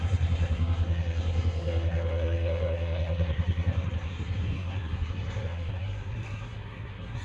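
Diesel engine of an S12 diesel multiple unit running with a steady, fast-pulsing low drone and a faint whine over it, the whole sound easing off in the second half.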